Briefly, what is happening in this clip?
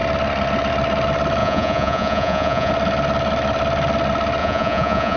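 Yamaha 6hp two-stroke outboard motor running steadily with its leg in a test drum, at one even pitch. The cooling tell-tale has just been cleared of gravel that was blocking it, so cooling water is flowing again.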